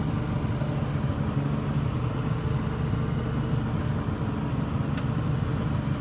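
Boat's outboard motor running steadily at low trolling speed, a constant low hum.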